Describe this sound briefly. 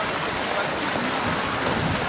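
Steady wind noise buffeting the microphone.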